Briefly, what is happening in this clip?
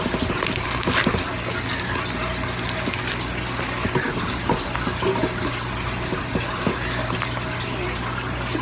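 Slime being stretched and kneaded by hand, giving scattered small sticky clicks and crackles, a few louder pops among them, over a steady low hum.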